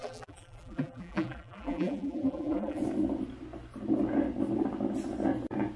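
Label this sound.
coffee maker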